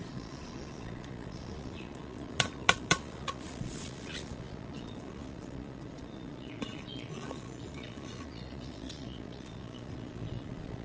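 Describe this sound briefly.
Kitchenware knocking against a cooking pot.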